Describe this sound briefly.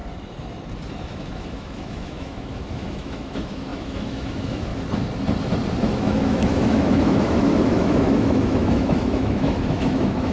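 Freight train hauled by an EF65 electric locomotive passing.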